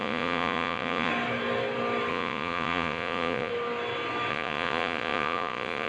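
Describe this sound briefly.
Ice plant refrigeration machinery running steadily: reciprocating refrigeration compressors together with electric pump motors, giving a loud, unbroken mechanical drone with several steady whines in it.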